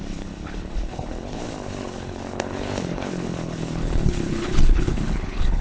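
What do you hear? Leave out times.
Dirt bike engine revving up and down as it is ridden over the jumps.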